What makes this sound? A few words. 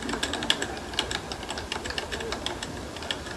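clicking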